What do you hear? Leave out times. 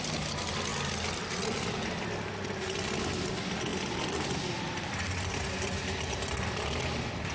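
Engine of a Chevrolet 4x4 modified pulling truck firing up after starter trouble.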